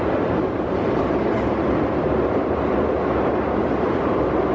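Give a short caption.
Keio 5000-series electric train pulling out of an underground station platform, its cars running past steadily with a continuous rolling rumble of wheels on rail.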